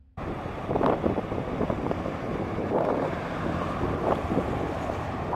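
1979 Chevrolet C10 pickup's 350 cubic-inch V8 running as the truck drives by at low speed, with wind buffeting the microphone in gusts. The sound cuts in after a short dropout just after the start.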